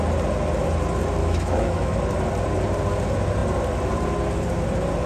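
Compact wheel loader's engine running steadily with a low rumble as the machine moves slowly along carrying a load.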